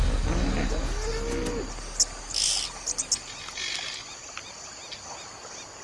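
A low rumble dies away over the first two seconds, then scattered bird chirps and insect calls, with a short trill about four seconds in.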